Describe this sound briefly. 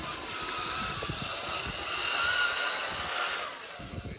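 Small electric motors and gearboxes of RC scale crawler trucks whining as they climb over rock, the whine rising and falling with the throttle, with scattered knocks of tyres and chassis on the stone.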